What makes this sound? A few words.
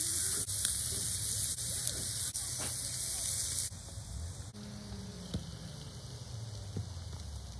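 grilling meat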